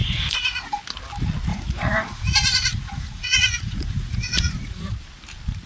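Goats in a grazing flock bleating: several short, quavering bleats a second or so apart, over a low rumble, with a few sharp clicks.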